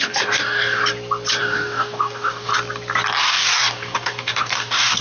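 Paintbrush scrubbing on wet paper to blend paint: a run of short scratchy strokes, with a longer, louder stroke about three seconds in.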